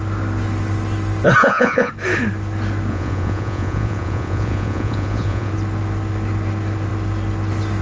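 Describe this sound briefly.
Steady low electrical mains hum with faint hiss.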